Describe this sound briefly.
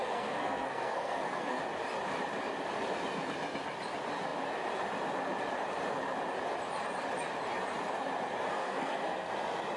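Freight train wagons rolling past at close range: a loud, steady noise of steel wheels running on the rails.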